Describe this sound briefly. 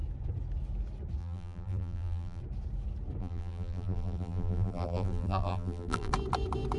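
Car cabin noise while driving on snow.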